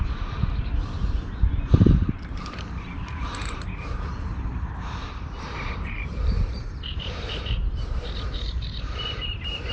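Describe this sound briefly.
Fixed-spool carp reel being wound while playing a hooked carp to the net, its mechanism clicking irregularly over a steady low rumble.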